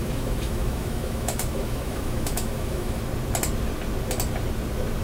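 A handful of faint clicks at a computer, some in quick pairs, over near silence, as names are entered into an online randomizer.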